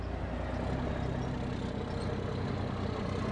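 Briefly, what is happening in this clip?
Volvo FH 500 truck's straight-six diesel on an open, free-flowing MARRO exhaust, pulling away and accelerating through the gears: the deep engine note climbs in pitch and drops back at each gear change, several times over.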